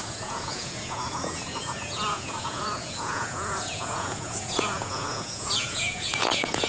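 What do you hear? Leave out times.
Rural outdoor background of birds calling over a steady high hiss.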